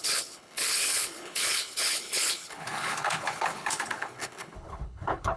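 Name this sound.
hand file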